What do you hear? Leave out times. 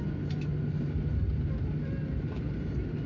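Airliner cabin noise as a Boeing 737 rolls along the ground after landing: a steady low rumble of the engines and the wheels on the pavement, with a faint steady whine over it.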